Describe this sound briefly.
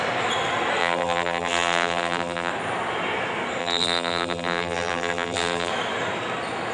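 Basketball game sounds: a ball bouncing on a hardwood court and players' shoes moving over a steady background of crowd chatter in a large gym.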